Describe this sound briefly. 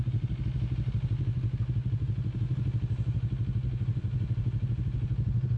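Motorcycle engine idling steadily, a constant low hum.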